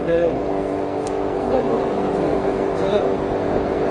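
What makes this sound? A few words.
electric motor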